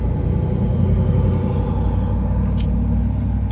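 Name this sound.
car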